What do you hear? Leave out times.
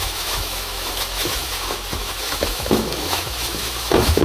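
Bubble wrap being handled and unrolled by hand.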